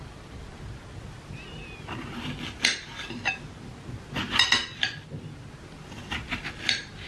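Kitchen knife slicing strawberries on a glass plate, the blade clinking against the glass several times with a brief ring; the loudest clinks come about two and a half, four and a half and six and a half seconds in.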